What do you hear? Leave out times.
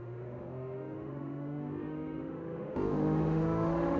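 Lamborghini Diablo VT's V12 accelerating hard, its pitch climbing and dropping sharply at each gear change, heard in several cut-together takes from the roadside and from inside the cabin.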